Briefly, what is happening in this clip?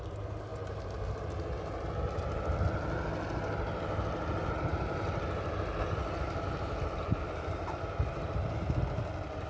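Large-scale model diesel locomotive hauling freight wagons past, its motor giving a steady, slightly wavering whine that grows louder as it nears, under a low rumble.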